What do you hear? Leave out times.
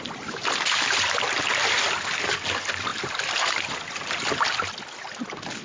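Choppy sea water washing and slapping against a sailing trimaran kayak's hull, in uneven surges with scattered splashes, with wind on the microphone.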